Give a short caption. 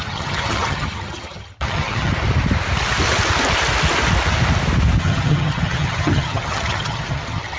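Small waves washing in at a shoreline, with wind buffeting the microphone in swelling low rumbles.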